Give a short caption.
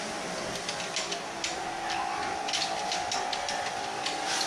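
Irregular small metallic clicks and ticks of a hand ratchet driver turning a bolt at a motorcycle's front fork clamp, over a steady background hum.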